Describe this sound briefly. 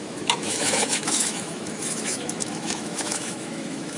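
Hands packing crumbly clay soil into a plastic flower pot and pressing small onion bulbs into holes in its side: irregular rustling and scraping with many small ticks of soil crumbs.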